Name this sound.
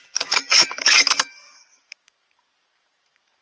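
rifle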